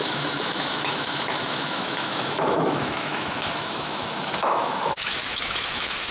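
Diced onions and garlic sizzling in butter in a nonstick frying pan, with a wooden spoon stirring and scraping through them. Two louder, short scrapes come about two and a half and four and a half seconds in.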